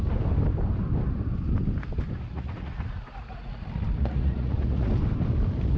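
Wind buffeting an action camera's microphone over the rumble and rattle of a downhill mountain bike riding a dirt trail, with sharp clacks from the bike. The noise drops for a moment about halfway through, then picks up again.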